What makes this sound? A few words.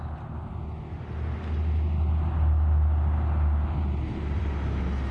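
bus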